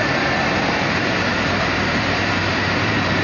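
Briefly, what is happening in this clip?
Three-spindle CNC milling machine running, its spindle motors giving a steady whine over a hum.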